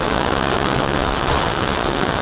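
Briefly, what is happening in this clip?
Steady rushing noise of surf breaking on the beach.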